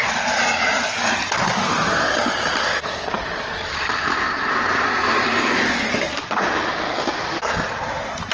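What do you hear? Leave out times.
Skateboard wheels rolling over rough concrete with a steady rumble, broken by about seven sharp clacks of the board hitting the ground as the skater pops and lands.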